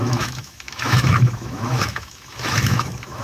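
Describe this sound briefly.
Electrolux LDD16 16 kg top-load washing machine agitating a load at its extra-low water level.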